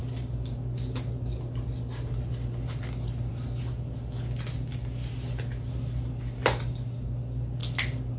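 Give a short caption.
Clear plastic bag crinkling as it is opened and a plush toy is pulled out of it.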